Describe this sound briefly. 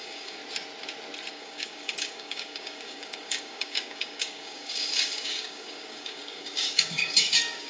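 Metal clinking and scraping as a brake drum is handled and slid over the hub and drum brake shoes to test the shoe adjustment.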